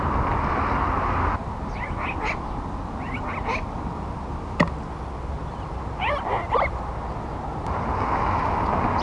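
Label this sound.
magpie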